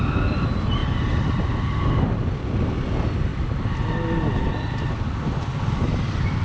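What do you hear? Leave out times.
Motor vehicle running on the road: a steady low rumble of engine and road noise.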